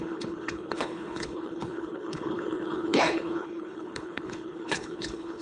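Tennis balls being hit with a racket, with sharp pops: one loud strike about three seconds in and smaller hits about a second in and near the end. A steady low hum runs underneath.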